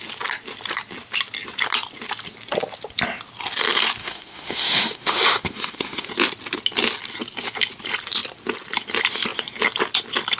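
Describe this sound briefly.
Close-up chewing of baked pizza: crisp, irregular crunches and clicks of crust between the teeth, with a few louder bites.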